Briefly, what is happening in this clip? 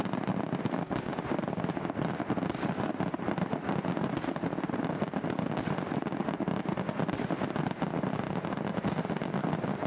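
Daytime fireworks display: shells and firecrackers going off in rapid, unbroken succession, a dense crackling run of bangs that never pauses.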